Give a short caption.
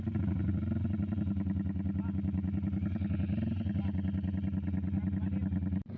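Motorcycle engines with aftermarket stainless free-flow exhausts, heard one after another, each giving the loose, chopping exhaust beat called a 'helicopter' sound. The first idles steadily.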